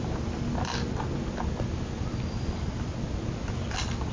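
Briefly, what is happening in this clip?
Plastic Lego bricks of a hand-built vending machine clicking and rattling as it is worked by hand.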